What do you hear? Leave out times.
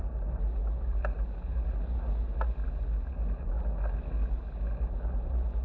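Wind rumbling steadily on the microphone of a GoPro carried on a moving bicycle. A few faint clicks come through at odd moments.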